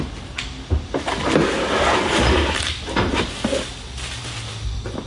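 Packaging being handled: plastic and bubble wrap rustling, with knocks and scrapes against a cardboard box as a wrapped part is lifted out. The rustling and knocks are busiest in the middle and ease off near the end.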